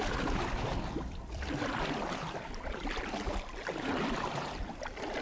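Kayak paddle strokes: the blade dips and pulls through calm water in a repeated splashing swish about every second or so, over a low wind rumble on the microphone.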